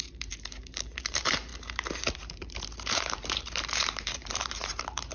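A 2020-21 Panini NBA Player of the Day foil card pack being torn open by hand, the foil wrapper crinkling in irregular crackles with louder rips about a second in and again about two and a half seconds in.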